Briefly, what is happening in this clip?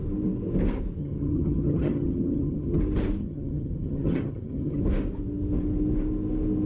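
Evinrude E-Tec 150 two-stroke V6 outboard running hard at racing speed, its note wavering up and down as the revs shift while the boat rides over waves. Repeated sharp knocks and a heavy rumble run through it, typical of a hull slamming through chop.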